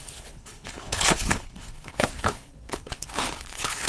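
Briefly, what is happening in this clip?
Foil wrappers of Finest Flashback baseball card packs crinkling and tearing as the packs are handled and ripped open, in irregular bursts.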